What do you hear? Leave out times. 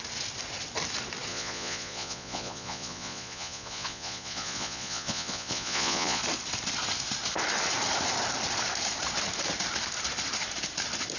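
A horse's hooves striking the dirt arena footing at a trot.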